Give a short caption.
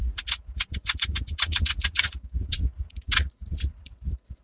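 Small clear plastic storage cases handled and opened over slime.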